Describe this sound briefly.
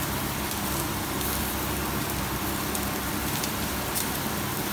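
Yakitori skewers sizzling over the burners of a commercial gas grill, an even crackling rush under a steady hum.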